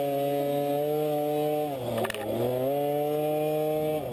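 KTM 50 youth dirt bike's 49 cc two-stroke single-cylinder engine revving high under load, dropping off about two seconds in and again near the end, then climbing back.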